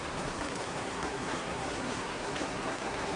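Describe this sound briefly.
Steady rain falling, an even hiss dotted with many sharp ticks of drops striking.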